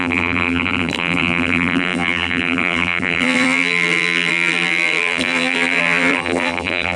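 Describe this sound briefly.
Off-road motorcycle engines revving and labouring as riders climb a steep dirt bank, their pitch rising and falling.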